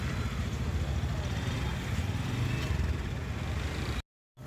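Steady low rumble of road traffic, vehicle engines running in a jam. The sound cuts out completely for a moment near the end.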